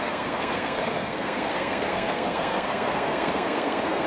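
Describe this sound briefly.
Union Pacific freight train's covered grain hopper cars rolling past, a steady noise of steel wheels running on the rails.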